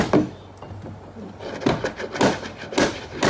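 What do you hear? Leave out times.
Irregular hammer blows on concrete foundation wall forms.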